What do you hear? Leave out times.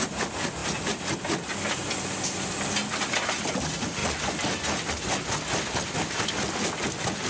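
Fintec 1107 mobile jaw crusher running under load, crushing limestone: a steady heavy machine drone under a fast, even, rhythmic knocking and rattling of rock in the jaw.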